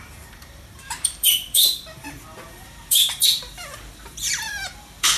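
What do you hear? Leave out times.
Baby monkey squealing.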